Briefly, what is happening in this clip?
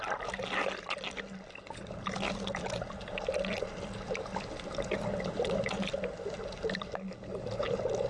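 Seawater sloshing, splashing and bubbling around a camera held at the surface and dipped just under it, with irregular surges and small clicks.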